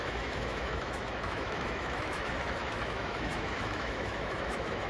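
O-gauge model freight train rolling past close by: a steady rushing rumble of its metal wheels on the rails.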